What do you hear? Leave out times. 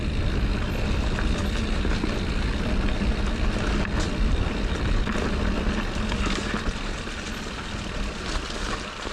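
Mountain bike riding on a dirt trail.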